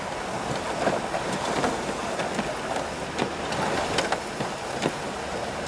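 Cab noise of a vehicle driving over a rough, wet dirt trail: a steady rumble of engine and tyres with frequent irregular knocks and rattles as it jolts over ruts and bumps.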